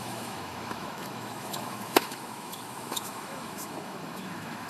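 A tennis serve: one sharp crack of racket strings striking the ball about two seconds in. Several much fainter pops follow as the ball is played on, over a steady background hum.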